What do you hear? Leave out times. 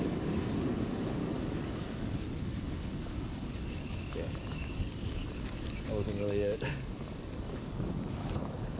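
Wind buffeting the microphone, heavy and steady, over surf breaking and washing up on a sandy beach.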